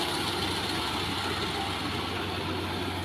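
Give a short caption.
Kubota PRO588 combine harvester running while it cuts and threshes rice, a steady mechanical drone of its diesel engine and threshing machinery.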